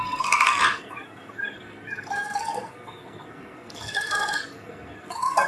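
Tailor's scissors snipping through cotton blouse fabric on a tabletop, a few separate cuts spaced about a second or two apart.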